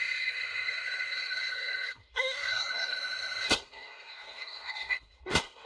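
Shot feral hog sow squealing in two long, high, piercing squeals while a subcompact .40-calibre pistol fires twice at her, once during the second squeal and once just after it stops.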